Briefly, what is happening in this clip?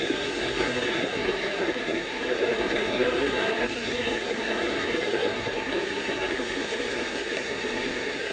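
Dirt bike engine running hard along a sandy track.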